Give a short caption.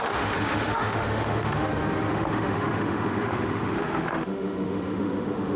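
Seat Leon Cupra 290's turbocharged 2.0-litre four-cylinder engine running as the car drives over gravel, with the tyres crunching on the stones.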